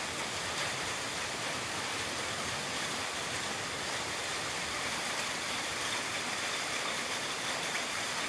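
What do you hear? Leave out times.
Steady rain falling hard, an even rushing hiss throughout.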